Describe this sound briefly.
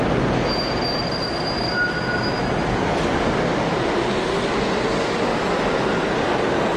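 New York City subway train running through the station at speed: a loud, steady rumble of steel wheels on rails.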